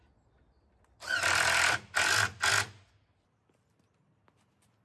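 Cordless drill driving a screw into a wooden frame: one run of about a second, then two short bursts.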